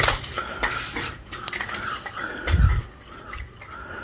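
Rustling and handling noise, with a sharp click at the very start and a dull low thump near three seconds in.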